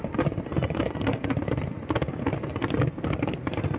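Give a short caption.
Aerial fireworks display.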